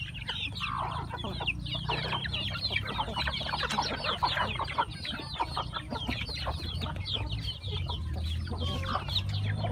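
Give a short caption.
A flock of chickens clucking as they feed, many short calls overlapping one another, over a low steady rumble.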